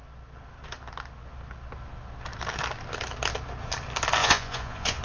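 A blind-bag packet crinkling and crackling as it is handled and opened, the crackles coming thicker and faster over the last few seconds.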